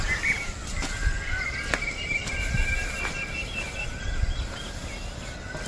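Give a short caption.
Birds calling outdoors.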